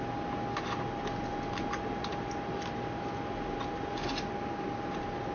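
Small, light clicks and taps of fingers handling a thin cable and parts inside an opened MacBook Pro laptop, irregularly spaced, the sharpest about four seconds in, over a steady hiss and thin steady tone.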